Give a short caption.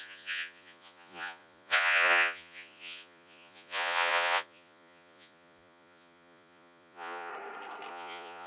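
Paper and plastic packaging crinkling and tearing in short irregular snatches as an instant ramen cup is opened.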